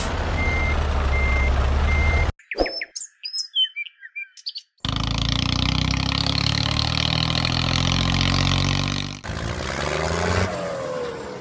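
Vehicle engine running with repeated beeps like a reversing alarm for the first two seconds. Then come a couple of seconds of bird chirps, and then an engine running steadily again, its pitch sliding up and down near the end.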